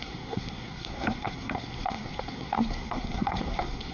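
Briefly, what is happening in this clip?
Underwater sound picked up by a camera in its housing.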